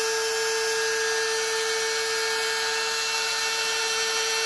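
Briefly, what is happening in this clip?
DeWalt plunge router running steadily at full speed with a constant high whine, routing slots into a wooden panel.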